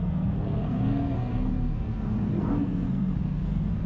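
Car engine running steadily as a low, even drone, without revving, with a couple of brief higher tones over it about one and two and a half seconds in.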